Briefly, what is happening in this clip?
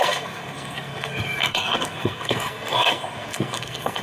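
Eating sounds at a table: spoons and bowls clinking, with irregular small clicks and knocks and a few longer, louder stretches of eating noise.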